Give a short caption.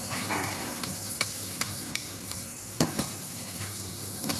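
Butter and garlic sizzling in a small stainless-steel saucepan on a gas burner, with a metal spoon clicking and scraping against the pan at irregular moments as the mixture is stirred.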